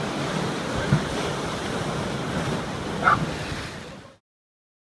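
Storm surf crashing and churning against a sea wall, a steady rush of water with wind buffeting the microphone. A short higher-pitched call cuts through about three seconds in, and the sound fades out to silence a little after four seconds.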